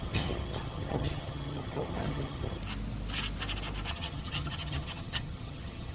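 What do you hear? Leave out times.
Playing cards being shuffled and dealt on a table: a run of faint quick ticks, over a low steady hum.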